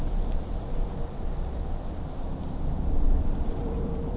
Black Canyon City, Arizona - wind in the thistles
Black Canyon City, Maggie Mine Rd.
"Thistles" were actually dead flowers, dry and rustling in the wind nicely. Distant traffic from I-17 can also be heard about a half a mile away.
16 May 2017, ~15:00